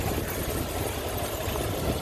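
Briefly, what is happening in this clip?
Motorboat engine running steadily while the boat is under way, with irregular low rumbling gusts of wind on the microphone.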